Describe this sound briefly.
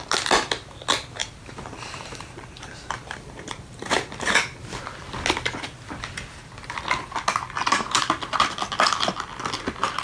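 Cardboard box and plastic packaging of a diecast car being torn and pried open by hand: irregular sharp clicks, crackles and crinkling.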